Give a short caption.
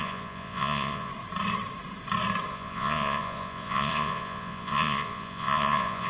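Fallow deer buck groaning in the rut.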